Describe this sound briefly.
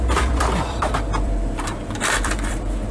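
Scattered light clicks and taps of small objects being handled on a workbench, including a clear plastic parts box and a small USB power meter, over a faint steady low hum.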